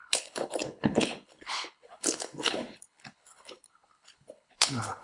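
Clear plastic shrink wrap on a small cardboard retail box being slit and torn off, crinkling and crackling in irregular bursts with short pauses between.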